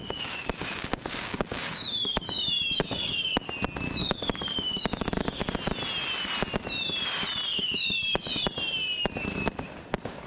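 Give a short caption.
Fireworks display: a dense, continuous series of bangs and crackle as shells launch and burst.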